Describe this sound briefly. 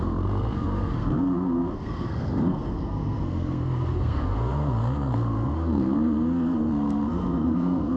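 Motocross bike engine heard from on board while riding a dirt track, its revs climbing and dropping over and over as the rider accelerates, shifts and backs off for turns and jumps.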